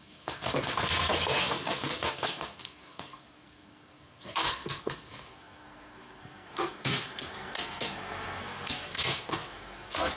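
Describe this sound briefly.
A crow bathing in a plastic tub of water, splashing as it dips and flaps its wings. Several longer bursts of splashing, with many short sharp splashes and knocks in between.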